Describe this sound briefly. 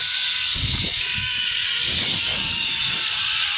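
Zip line trolley pulleys running fast along the steel cable: a steady, slightly wavering whine over a hiss. Wind buffets the microphone in uneven low gusts from the rider's speed.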